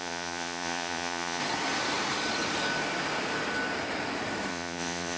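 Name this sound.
train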